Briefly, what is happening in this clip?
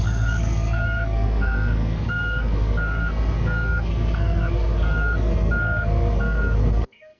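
Volvo wheeled excavator's diesel engine running steadily.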